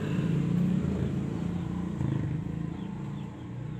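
A vehicle engine running steadily, slowly fading away.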